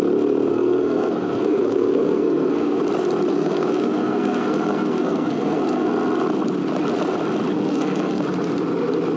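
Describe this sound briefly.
Motorcycle engine running steadily while being ridden along a road.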